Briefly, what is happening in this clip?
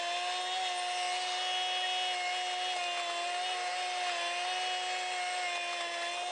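Spray-injection pothole patching truck running its air blower, a steady machine whine with several held tones while it blasts emulsion-coated stone through its boom hose into a pothole.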